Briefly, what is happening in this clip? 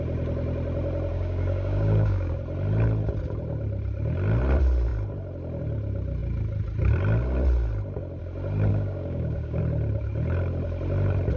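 Abarth 500 EsseEsse's 1.4-litre turbocharged four-cylinder, heard at the tailpipe through a Supersprint stainless tailpipe and intermediate pipe with no silencer after the catalytic converter.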